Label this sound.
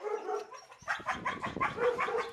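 dog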